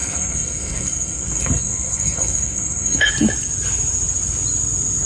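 Insects shrilling steadily in one high, unbroken note, with a few light clicks of a metal fork against a ceramic plate as cooked fish flesh is picked from the bones; one sharp clink about two and a half seconds in is the loudest sound.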